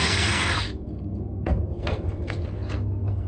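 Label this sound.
cordless drill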